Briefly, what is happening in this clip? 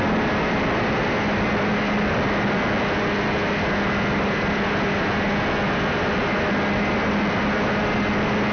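Brushless electric motor and 6x5 propeller of an AXN foam RC plane, heard onboard under heavy wind rush on the camera's mic.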